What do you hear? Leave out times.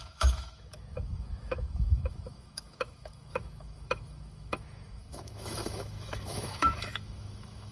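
Hammer blows on the casing of a 1961 Johnson outboard being taken apart.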